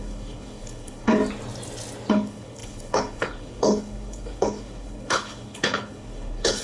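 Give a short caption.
Wooden spoon knocking and scraping inside a stainless steel mixing bowl as wet ground-chicken meatloaf mixture is scooped out, each stroke a short clank with a brief metallic ring.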